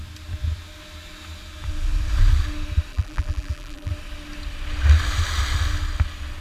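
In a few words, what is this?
skis on snow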